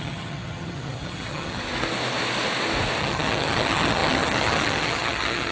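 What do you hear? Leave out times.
Surf breaking and washing over rocks along the shore, with gusts of wind buffeting the microphone.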